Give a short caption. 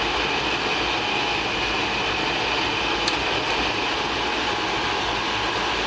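Steady roar of an A-10 Thunderbolt II's twin General Electric TF34 turbofans and rushing air inside the cockpit, with a faint high whine.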